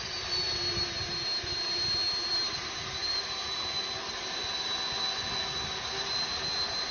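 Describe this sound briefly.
Chainsaw running at high revs as it cuts into a spruce trunk, its pitch wavering slightly under load.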